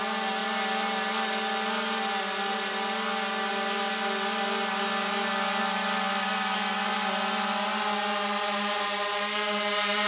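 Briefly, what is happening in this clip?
DJI Phantom 3 Professional quadcopter flying overhead, its four propellers giving a steady buzzing hum that shifts slightly in pitch now and then as it holds and adjusts its position.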